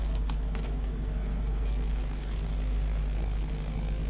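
A few scattered light clicks of computer keys and controls, most of them in the first couple of seconds, over a steady low electrical hum.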